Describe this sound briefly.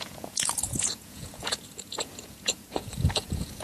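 Close-miked chewing of a soft hot dog sandwich with sausage and sauce: a steady run of small wet mouth clicks.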